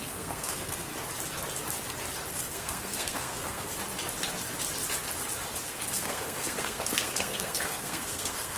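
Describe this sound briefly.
Steady rain falling, a dense even patter of many small drops.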